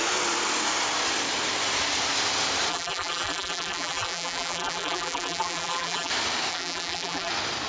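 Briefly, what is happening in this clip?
Steady mechanical rumble of dirt-track modified race cars running slowly under a caution flag, heard from across the track.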